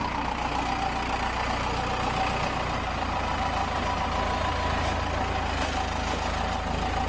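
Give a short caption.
4BT Cummins turbocharged four-cylinder diesel in a 1952 Ford F5 truck running, a low steady engine sound with a whistle-like tone above it that dips and rises in pitch.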